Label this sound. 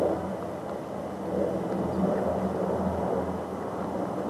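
rumble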